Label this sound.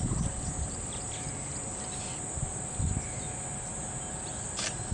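ambience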